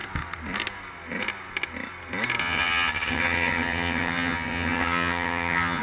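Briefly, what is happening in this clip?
Dirt bike engine running under load, its pitch rising and falling again and again with throttle and gear changes.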